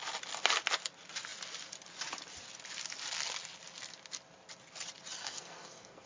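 Paper packaging crinkling and rustling in irregular bursts as it is handled: a compostable paper mailer bag and honeycomb kraft paper wrap being pulled open. The rustles are loudest about a second in and again near the end.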